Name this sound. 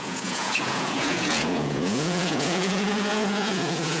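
rally car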